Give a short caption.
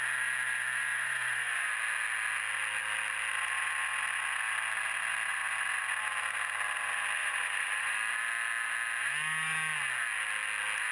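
Electric RC airplane motor and propeller running at speed, heard from close behind the propeller, with a steady whine.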